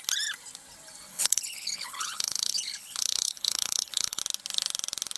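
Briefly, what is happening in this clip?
Hand chisel paring and scraping a teak block in short cutting strokes, with small clicks and taps of the blade. Birds chirp over it.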